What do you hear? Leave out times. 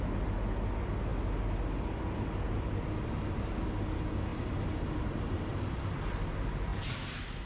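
Semi-truck diesel engine idling with a steady low rumble.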